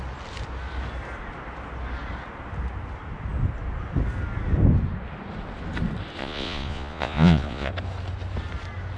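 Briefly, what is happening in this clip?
Footsteps and handling knocks on dry leaves and grass, a few separate thumps spread through.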